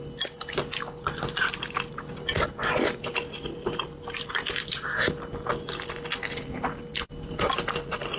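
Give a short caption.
Close-miked mouth sounds of a person eating spicy braised fish: wet chewing and biting, with many short sharp clicks and smacks. A faint steady hum runs underneath.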